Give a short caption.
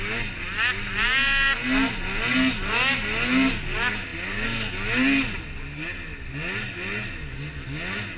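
Polaris snowmobile engine revving up and down over and over as the throttle is worked through deep powder.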